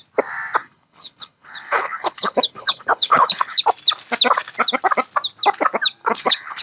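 Chickens feeding, with rapid high peeps that fall in pitch, several a second, typical of chicks, over lower clucks from the adult birds.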